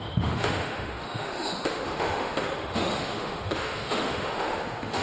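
A squash rally: the hollow rubber ball knocks off the racket strings and the court walls again and again, at irregular intervals about half a second to a second apart, each knock echoing in the enclosed court.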